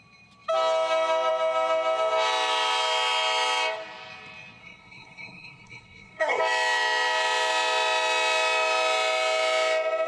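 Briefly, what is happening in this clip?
Air horn of GP11 diesel locomotive 310 blowing the grade-crossing signal: two long blasts, a short one and a final long one, as it approaches a road crossing. The locomotive's low rumble carries on between the blasts.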